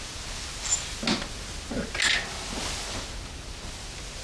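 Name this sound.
hand tools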